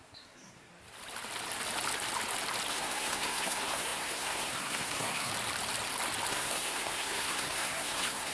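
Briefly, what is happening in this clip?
Creek water rushing and splashing over boulders in a small rocky cascade, a steady watery rush.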